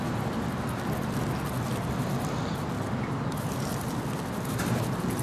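Damp sand-and-soil mix rubbed by hand through a small metal mesh sieve, fine grains falling onto seed-tray cells in a soft, steady rustling patter.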